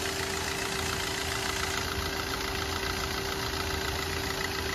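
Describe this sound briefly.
Maruti Suzuki Ciaz's 1.3-litre DDiS four-cylinder turbo-diesel idling steadily, heard with the bonnet open.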